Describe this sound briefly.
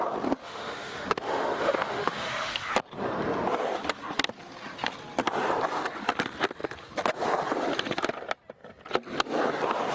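Skateboard wheels rolling on concrete, close by, broken by repeated sharp clacks as the board is popped, flipped and landed, and its tail and trucks strike the ground and the ledge.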